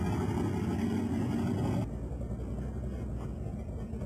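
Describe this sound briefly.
Drag car's engine revving hard in a burnout, tyres spinning, on worn camcorder audio.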